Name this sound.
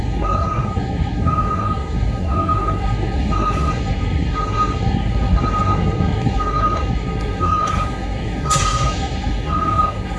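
warning beeper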